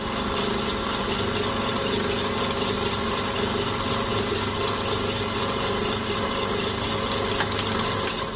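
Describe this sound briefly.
Pillar drill (drill press) running steadily as a 4 mm bit bores a hole into a block of wood, an even motor hum with the bit cutting.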